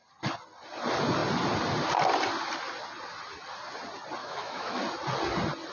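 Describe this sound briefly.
Sea surf washing on the shore with wind buffeting the microphone.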